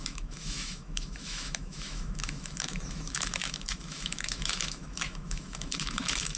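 Dry kindling crackling and crinkling in irregular snaps while a wood fire is being lit and has not yet properly caught.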